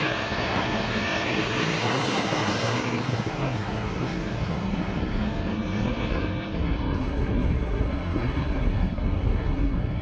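Twin jet engines of an Airbus A330 at takeoff thrust, climbing away: a loud steady roar whose high hiss fades after about three seconds, leaving a low rumble.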